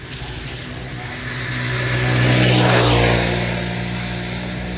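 A motor engine passing close by, growing louder to a peak about three seconds in and then fading, over a steady engine hum.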